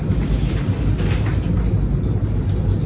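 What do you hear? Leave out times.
Coloured pencil scratching on paper in short, irregular shading strokes, over a steady low hum.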